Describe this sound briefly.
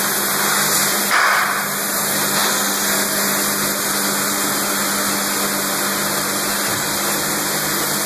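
Blow moulding machine running with a steady hum.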